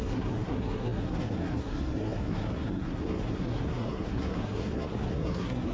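Steady rumble of wind and tyre noise from a moving Tesla Model Y, an electric car with no engine sound, heaviest in the low end. Faint light ticks come through now and then.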